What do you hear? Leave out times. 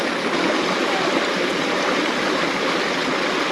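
Creek water running in a steady rush.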